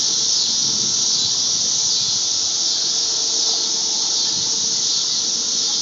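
Summer insects droning steadily in a high pitch, with a faint steady hum underneath.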